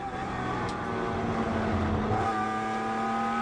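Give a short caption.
Datsun 240Z race car's inline-six engine heard from inside the cockpit, revs climbing under acceleration.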